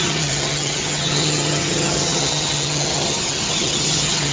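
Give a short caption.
AVA of Norway P80 electric pressure washer running steadily, its pump humming while the lance jet hisses and spatters against a car wheel and wheel arch. Fed from a water butt instead of mains, it runs at lower pressure: "not as powerful".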